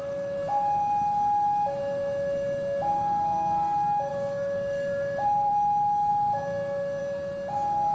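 Railway level-crossing warning alarm sounding a two-tone high-low signal, switching between the two pitches a little more than once a second: the crossing is warning of an approaching train. A low rumble runs underneath.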